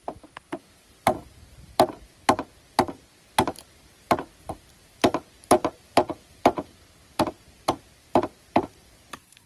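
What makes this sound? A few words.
tool strikes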